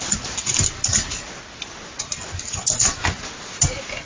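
Computer keyboard keys clicking in short, irregular clusters, as in entering keyboard shortcuts.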